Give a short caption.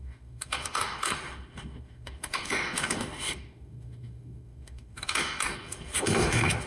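A hand stapler driving staples through Velcro and a laminated plastic sheet.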